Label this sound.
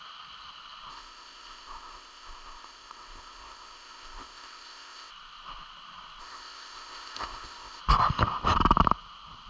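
ambient noise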